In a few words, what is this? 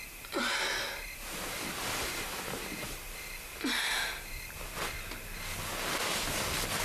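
breathing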